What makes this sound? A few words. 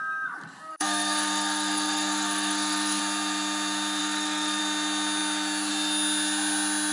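CNC router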